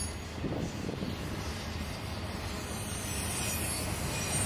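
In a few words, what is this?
freight train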